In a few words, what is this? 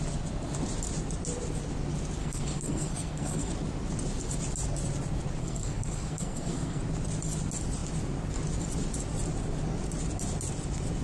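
knitting needles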